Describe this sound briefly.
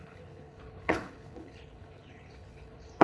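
Sharp knocks of a kitchen knife and a glass jar against a plastic cutting board while okra is sliced and put into the jar.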